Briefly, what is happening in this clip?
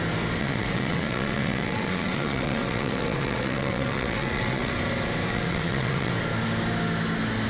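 Volkswagen Passat 2.0 TDI common-rail four-cylinder turbo diesel running on a rolling-road dyno, the engine together with the tyres spinning the rollers making a loud, steady drone.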